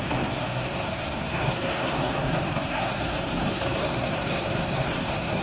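Small stationary engine driving a maize sheller, running steadily.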